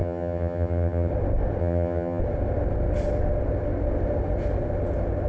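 Steady drone of a ship's machinery: a low rumble with a faint, even hum above it.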